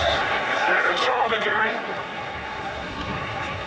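Steady stadium crowd noise on a televised football broadcast, with a few short, indistinct voices in the first two seconds.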